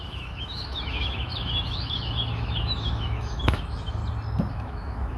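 Songbirds chirping and trilling over and over in the trees, over a low steady rumble, with one sharp click about three and a half seconds in.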